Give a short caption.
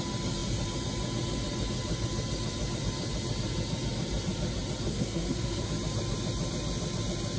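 Turbine helicopter engine and rotor running up, heard from inside the cockpit.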